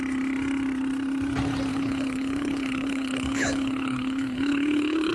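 A person's long, steady buzzing hum made with the lips pressed against a phone screen, held on one low pitch for about four and a half seconds, then rising in pitch near the end.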